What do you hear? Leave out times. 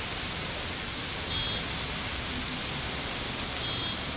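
Heavy monsoon rain falling steadily on a wet road, a dense even hiss, with a low rumble of distant traffic underneath.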